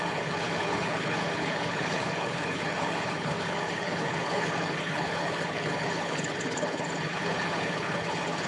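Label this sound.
metal lathe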